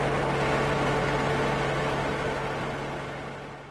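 An engine running steadily, a low hum under a noisy wash, fading out gradually.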